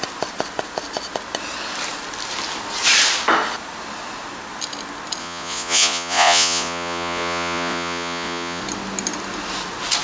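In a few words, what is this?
sieve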